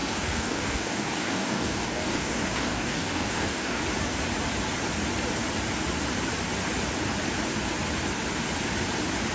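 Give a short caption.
Waterfall pouring into a plunge pool: a steady, even rush of falling water.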